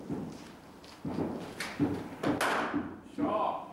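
Cricket bat striking the ball on a drive, with one sharp crack about two and a half seconds in that rings off around the netted hall. Lesser thuds come before it, and a short voice follows near the end.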